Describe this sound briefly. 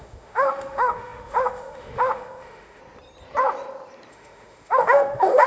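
Several hunting hounds barking treed at a mountain lion up a pine tree.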